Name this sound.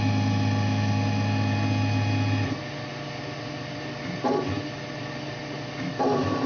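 stepper motor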